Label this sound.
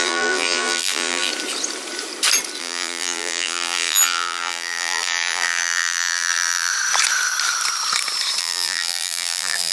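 camping stove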